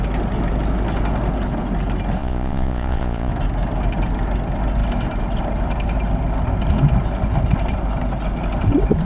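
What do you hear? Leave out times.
Zetor 7011 tractor's diesel engine running steadily.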